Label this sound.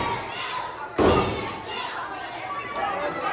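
wrestling ring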